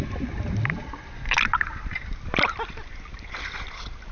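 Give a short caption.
A person plunging into the sea from a rock.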